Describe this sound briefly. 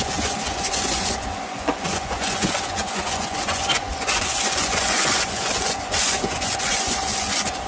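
Masking tape being pulled off the roll and pressed and rubbed down onto a car's bare rear body panel, in several spells of scratchy rustling with small clicks, over a steady hum.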